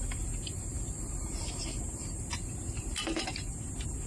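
Chopsticks and tableware clinking against bowls and dishes, with a quick clatter of several sharp clicks about three seconds in, over a steady low rumble.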